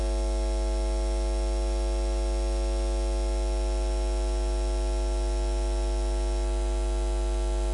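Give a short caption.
Steady electrical mains hum with a stack of steady overtones.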